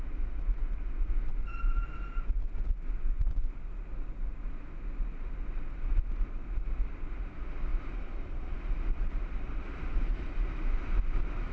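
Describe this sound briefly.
Wind buffeting the microphone of a camera on a mountain bike riding fast over a dirt fire road, with steady tyre and rolling noise.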